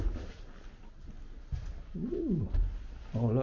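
Footsteps on a rubble-strewn floor, a few irregular low knocks and scuffs, with a short rising-then-falling vocal sound about two seconds in.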